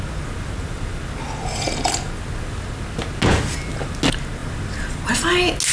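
Two sharp clicks of hard painting supplies being knocked or set down, over a steady low hum, with a brief murmur of voice near the end.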